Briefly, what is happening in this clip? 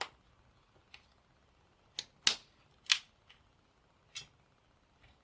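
Dry twigs snapped by hand, one sharp crack after another, about ten in all.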